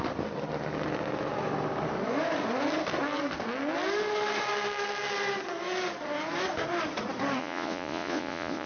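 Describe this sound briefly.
Drift cars on track: engines revving hard and falling back again and again as the throttle is worked, over tyre squeal.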